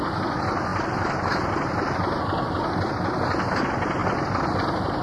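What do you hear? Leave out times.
British Rail Class 24 diesel locomotive's Sulzer six-cylinder engine running with a steady drone.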